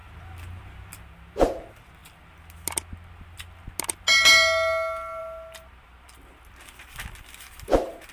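Pizza slices being pulled apart and the liner paper handled: light crackles and two dull knocks. About four seconds in, a single metallic clang rings out and fades over about a second and a half.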